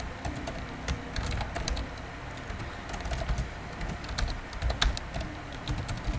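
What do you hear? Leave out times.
Typing on a computer keyboard: faint, uneven keystroke clicks coming in short runs.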